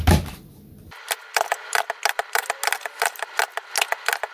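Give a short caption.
Plastic water bottles being flipped onto a plastic milk jug on a wooden board.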